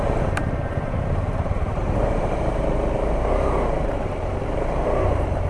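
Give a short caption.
Motorcycle engine running steadily at low speed over a rough, stony dirt track.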